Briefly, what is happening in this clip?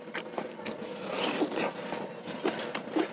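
Close-up eating sounds: wet chewing and lip smacks throughout, broken by several slurps of fried noodles.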